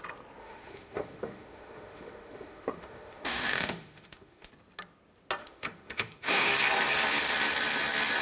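Cordless electric ratchet running the caliper bracket bolts in: a short burst a little past three seconds, then a longer steady run from about six and a half seconds. Small clicks and knocks of the bolts and tool being handled come between.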